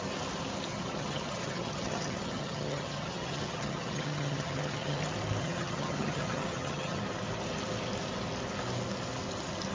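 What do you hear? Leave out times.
A saucy stir-fry of squid, prawns and vegetables bubbling and sizzling steadily in a non-stick wok as it is stirred with a plastic spatula.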